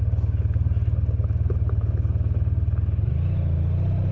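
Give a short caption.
Honda VFR1200X's V4 engine running steadily while the bike rides along a gravel road.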